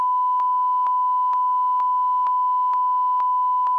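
Censor bleep: a single loud, steady pure-tone beep held unbroken for several seconds, masking a word, with faint regular clicks about twice a second.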